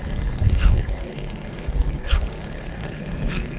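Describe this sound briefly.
Spinning reel being cranked to retrieve a cast lure: mechanical ticking and a steady high whir as the line comes in, with gusts of wind rumbling on the microphone.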